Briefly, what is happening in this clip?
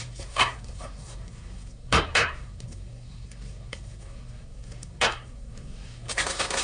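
A deck of tarot cards shuffled by hand: sharp taps and slaps of the cards.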